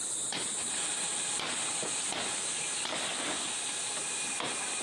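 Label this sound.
chopping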